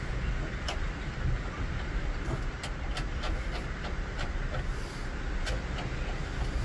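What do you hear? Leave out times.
Scattered small clicks and handling noise as a nut is threaded loosely by hand onto a battery terminal stud, over a steady low rumble.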